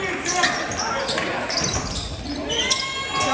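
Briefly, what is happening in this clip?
Basketball game sounds in a school gym: a ball bouncing on the hardwood court among echoing, indistinct voices of players and spectators. The sound changes abruptly a few times as clips from different games are spliced together.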